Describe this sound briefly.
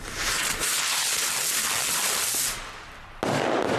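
Fireworks going off.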